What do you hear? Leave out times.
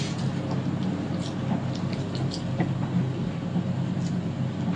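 Whole roast chicken being torn apart by gloved hands: scattered crisp crackles and tears of skin and meat over a steady low hum.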